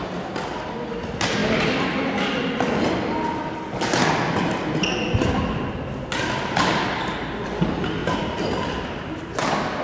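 Badminton rackets striking a shuttlecock during rallies, a sharp hit every two or three seconds, each ringing on in the echo of a large sports hall.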